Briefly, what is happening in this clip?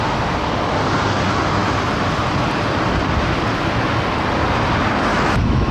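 Steady mechanical drone with a low rumble.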